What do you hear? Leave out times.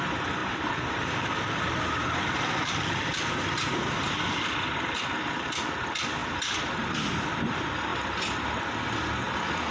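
Diesel tractor engine idling steadily.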